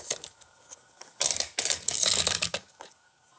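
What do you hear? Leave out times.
Plastic parts of a Hot Wheels toy playset and a die-cast toy car clicking and clattering as they are handled.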